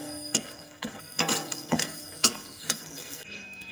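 Metal spatula scraping and knocking against a steel wok while stirring dried red chillies frying in oil, with a clink about twice a second and the wok ringing briefly after each.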